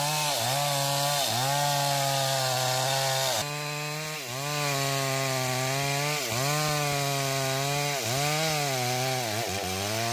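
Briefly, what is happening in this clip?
Stihl MS 382 two-stroke chainsaw cutting into a mahogany trunk under load.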